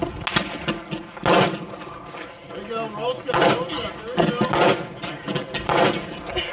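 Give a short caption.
Athletes breathing hard from fatigue, with faint voices in the background and scattered irregular knocks and clanks.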